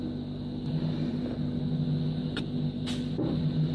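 Steady low hum with a few faint clicks, then near the end a metal spoon knocks sharply against the stainless steel bowl of a cooking food processor as cornstarch is tipped in.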